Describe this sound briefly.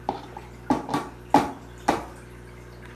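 Pieces of chopped mudfish splashing into aquarium water.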